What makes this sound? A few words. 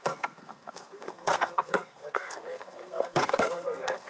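hurley and ball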